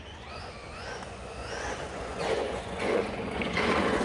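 Maverick Quantum MT Flux brushless RC monster truck accelerating toward and past the camera: a rising whine from the motor and drivetrain, with a rushing noise that grows as it nears and peaks as it passes about three and a half seconds in.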